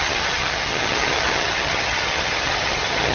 Emperor Fountain ... Chatsworth House ... gravity fed fountain ... the column moves even under the slightest breeze so the plume falls on rocks at the base or open water ... or both ... lavalier mics clipped to sandwich box ... voices and background noises ...
Bakewell, UK, November 2016